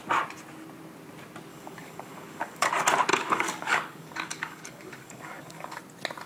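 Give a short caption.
A Cavalier King Charles Spaniel nosing and pawing a plastic Dog Brick treat puzzle: scattered clicks and knocks of the sliding blocks and bone-shaped lids.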